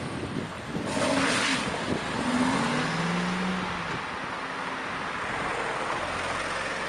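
Aston Martin V8 Vantage's engine revving as the car pulls away and accelerates, loudest just under one and a half seconds in, with the engine note rising through the revs a little later. The sound cuts off suddenly near the end.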